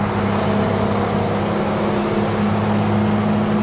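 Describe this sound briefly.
2nd-gen 24-valve Cummins inline-six diesel pulling a heavy load, heard from the cab.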